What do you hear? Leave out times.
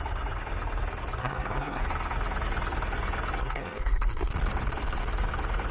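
1957 Massey Ferguson 35's 2.3-litre four-cylinder diesel engine idling steadily with a diesel knock, heard close to the engine.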